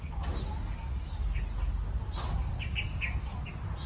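Birds chirping, a handful of short high chirps with several in quick succession in the middle, over a steady low rumble.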